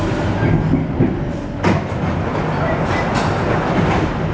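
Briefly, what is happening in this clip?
Paris Metro Line 1 rubber-tyred train running, heard from inside the car: a steady ride noise that builds slightly, with a few sharp clicks and knocks.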